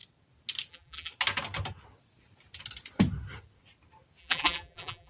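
Ratchet wrench clicking in several short bursts of rapid clicks as the 12 mm connecting-rod cap nuts of a Suzuki G10 three-cylinder engine are run down.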